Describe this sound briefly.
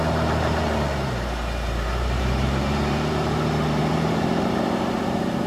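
Jeep Wrangler TJ engine working under load as it crawls up a steep slickrock climb, its pitch dipping and rising with the throttle.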